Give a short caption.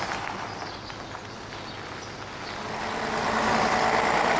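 Street traffic led by a double-decker bus engine. It dips.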